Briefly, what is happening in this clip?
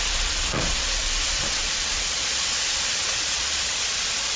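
Vegetables and chicken sizzling steadily in a hot wok on a charcoal kettle grill, a faint even hiss.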